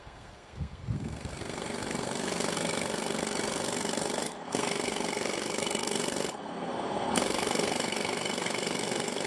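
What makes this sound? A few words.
power tools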